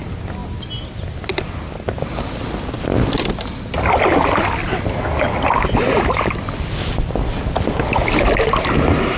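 Oars of a small inflatable dinghy rowing through calm water: swishing, splashing strokes a couple of seconds apart, with a few sharp knocks from the oars and gear.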